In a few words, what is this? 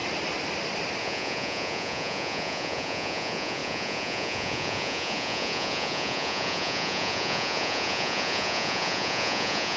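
stream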